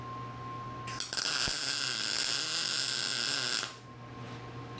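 Wire-feed welder arc crackling and hissing as it lays a weld on plate steel. It strikes a little over a second in and stops after about two and a half seconds, with a steady low hum before and after.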